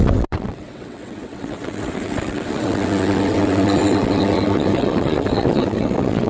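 Motorboat engine running underway, a steady low hum with wind rushing past. The sound breaks off sharply about half a second in, then comes back quieter and builds up again.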